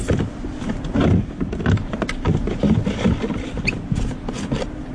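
Irregular run of knocks, clicks and rattles, the handling of gear or a fish on a kayak, over a steady low hum.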